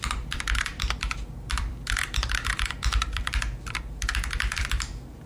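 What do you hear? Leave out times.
Typing on an Akko ACR Pro Alice Plus ergonomic mechanical keyboard with Akko CS Crystal linear switches and full internal sound dampening: fast, continuous keystrokes with a few short pauses.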